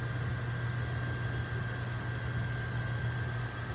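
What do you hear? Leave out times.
Microwave oven running, heard up close against its door: a steady low hum with a fan's whir and a thin, steady high whine above it.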